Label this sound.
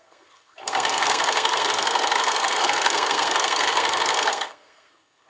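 sewing machine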